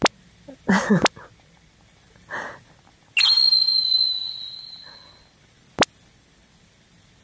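A single high ringing tone starts sharply and fades away over about two seconds. Sharp clicks come near the start and again about five and a half seconds in.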